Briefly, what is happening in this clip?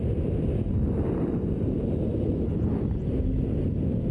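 Wind rushing over the camera microphone of a paraglider in flight: a loud, steady low rumble with irregular buffeting.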